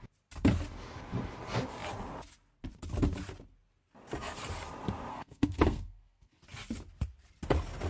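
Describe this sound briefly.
A dense run of knocks and thuds over a low rumble, cut off abruptly to complete silence several times.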